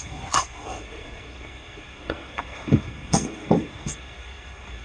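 LEGO plastic pieces clicking as clip parts are snapped onto the front of a brick-built model car: two sharp clicks near the start, then a string of fainter ticks and taps from the pieces being handled.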